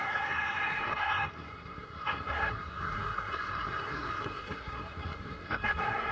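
A vehicle horn honking on the road: one long steady blast that stops about a second in, two quick toots a second later, then a string of short toots near the end, over the low rumble of a moving motorcycle.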